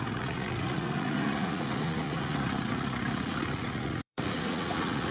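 Off-road vehicle's engine running steadily under way, heard from inside the cab, with tyre and body noise over it. The sound cuts out completely for a moment about four seconds in.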